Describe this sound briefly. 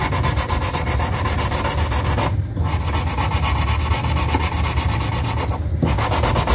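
Sandpaper on a hand sanding block rubbing along the edge of a cedar board.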